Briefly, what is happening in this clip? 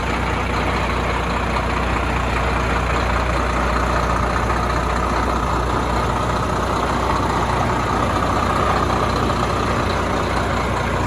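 Renault Lander 460 truck's six-cylinder diesel engine idling steadily.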